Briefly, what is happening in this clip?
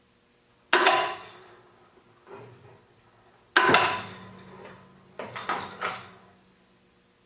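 Metal clanks from a lathe tool turret being worked into its seat on the machine.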